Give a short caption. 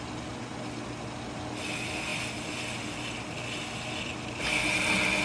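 Metal lathe running steadily as a carbide insert on a boring bar single-point cuts an internal round-profile 6-pitch thread in a ductile iron cap.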